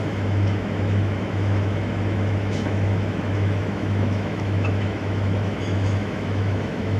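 Low machine hum that throbs about one and a half times a second, with a few faint ticks.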